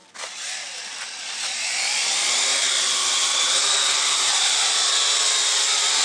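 Small toy quadcopter's electric motors and propellers whining, getting louder as it lifts off the ground about one and a half seconds in, then a steady buzzing whine as it hovers low.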